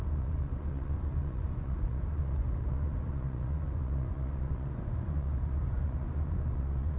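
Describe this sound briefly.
Steady low road and engine rumble of a car driving along at speed, heard from inside the cabin.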